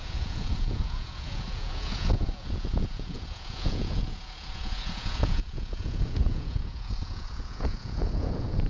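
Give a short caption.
Wind buffeting the microphone of a camera carried on a moving bicycle, a constant low rumble.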